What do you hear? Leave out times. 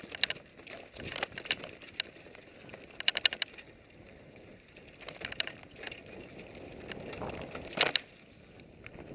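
Fuji Thrill LTX mountain bike running down a dirt singletrack: tyres rolling on dirt under repeated clicking and rattling as the bike goes over rough ground.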